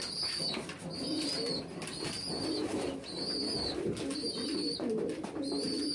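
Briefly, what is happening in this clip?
A loft of domestic pigeons cooing, with low coos repeating all the way through.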